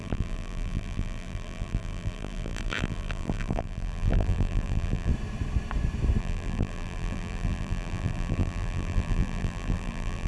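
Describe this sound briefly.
Steady low rush of air in a glider cockpit in flight, broken by frequent sharp crackles and pops that come from a fault in the recording.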